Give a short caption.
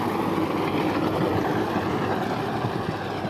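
Sonalika DI 750 tractor's diesel engine running steadily under load while driving a rotavator (rotary tiller) through dry soil.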